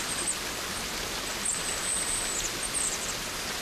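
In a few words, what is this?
noise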